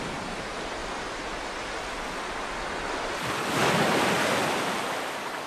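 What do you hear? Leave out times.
Ocean surf.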